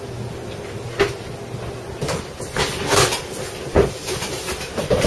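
Cardboard box being handled and its flaps pulled open: scattered rustles and sharp knocks, the loudest about three seconds in.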